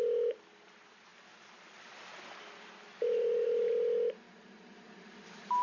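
Telephone line tones: a loud steady tone that cuts off about half a second in and sounds again for about a second midway. A faint rushing hiss fills the gaps, and a single higher beep starts just before the end.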